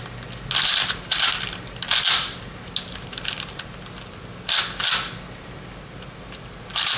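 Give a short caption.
Plastic ShenShou speedcube layers being turned very fast in bursts of rapid clicking and rattling, with short pauses between bursts.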